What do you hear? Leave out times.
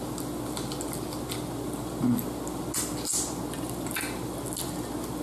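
A person eating air-fried tilapia picked apart by hand, close to the microphone: scattered soft wet smacks and clicks of chewing, over a faint steady room hum.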